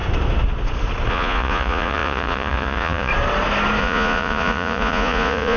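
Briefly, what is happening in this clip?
Heavy diesel earthmoving machine running, a dense low rumble under a steady pitched whine.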